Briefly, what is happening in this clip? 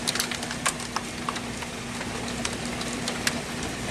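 Heavy graupel pelting lawn, pavement and leaves.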